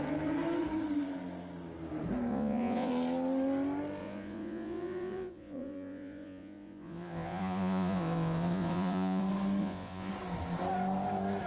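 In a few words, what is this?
car engine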